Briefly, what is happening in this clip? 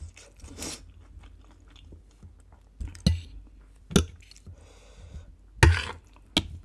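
Close-miked eating: a metal fork and spoon clinking and scraping on a plate as charred pork ribs are pulled apart, with crunchy chewing. Sharp taps come throughout.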